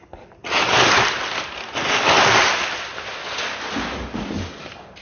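Crumpled kraft packing paper rustling and crinkling as hands dig through it inside a cardboard box, in several surges. A sharp tap comes near the end.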